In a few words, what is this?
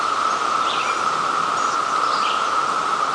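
nature ambience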